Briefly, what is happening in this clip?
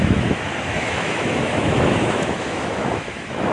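Ocean surf rushing onto a sandy beach, with wind buffeting the phone's microphone.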